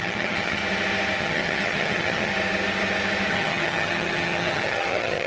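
Hafco Metal Master AL-340 metal lathe running with its chuck spinning, a steady hum with a whine above it. About four and a half seconds in, the low hum stops and the whine starts to fall in pitch as the spindle slows.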